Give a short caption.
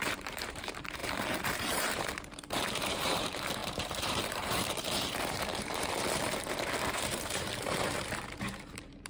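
Paper shopping bag and tissue paper rustling and crinkling as hands unpack them.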